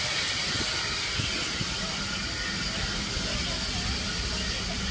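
Steady hiss of steam over a low rumble from a steam locomotive in steam, with its firebox lit, heard from the cab.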